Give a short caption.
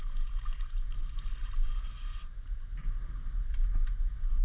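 Wind rumbling on the microphone.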